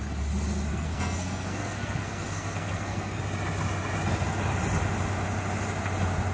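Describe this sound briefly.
Komatsu D85EX crawler dozer's diesel engine running steadily under load as the dozer pushes earth and rock with its blade.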